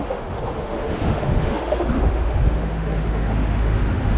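Steady rush of a flowing river, with a low rumble underneath.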